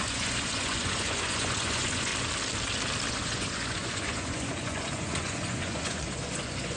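Rainbow snapper frying in hot oil in a pan: a steady sizzle with small crackling pops.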